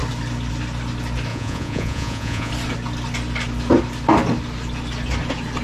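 Two short plastic clacks about three and a half seconds in, as a stack of hard plastic PSA graded-card slabs is handled, over a steady low hum.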